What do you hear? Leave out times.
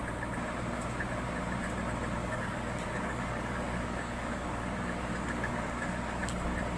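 A steady low mechanical hum under an even background hiss, with a few faint clicks.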